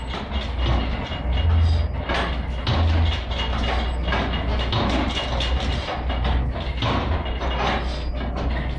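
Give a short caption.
Manual roller bender being worked by its lever handle, rolling a steel tube into a ring: irregular metallic clicks, knocks and creaks from the rollers and handle, with a few dull thumps, over a steady low rumble.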